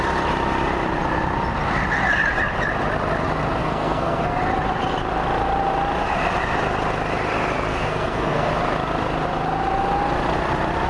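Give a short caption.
Go-kart motor heard from on board while lapping a track, its pitch climbing and falling again and again as the kart speeds up and slows for the corners, over a steady rumble.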